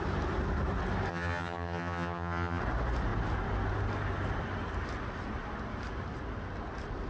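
A road vehicle driving past, its engine and tyre noise swelling about half a second in, loudest over the next couple of seconds, then slowly fading.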